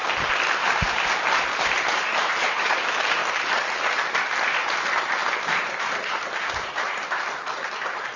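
Audience applauding, a dense steady clapping that gradually dies away near the end.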